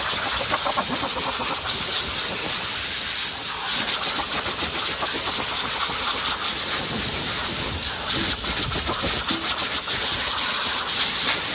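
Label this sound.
air blow gun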